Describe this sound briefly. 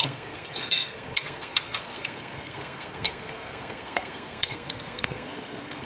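Scattered sharp metallic clicks and clinks of a spanner working loose the gear shift lever on a Honda CG 125 engine.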